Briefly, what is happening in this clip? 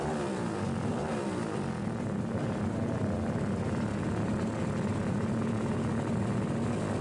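Drag-racing motorcycle engines running loudly and continuously.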